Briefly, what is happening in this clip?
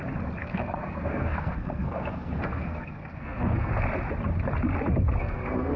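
Kayak paddle strokes and water sloshing against a plastic sit-on-top kayak's hull as it moves along.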